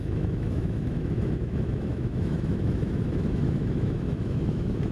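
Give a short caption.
Motorcycle riding at a steady speed: constant wind rush buffeting the microphone, with the engine and road noise underneath.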